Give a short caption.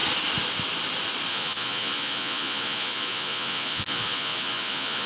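Computer keyboard keystrokes.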